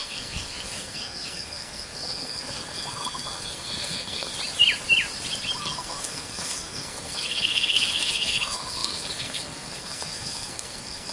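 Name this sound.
mortar and pestle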